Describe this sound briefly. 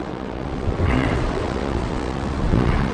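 Wind buffeting the microphone over the steady wash of ocean surf breaking on the rocks below.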